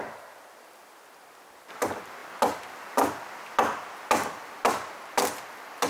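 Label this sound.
hammer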